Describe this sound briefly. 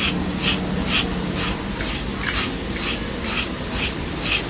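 Medium carding knife raking through a cocker spaniel's coat at the top of the back, pulling out dead undercoat.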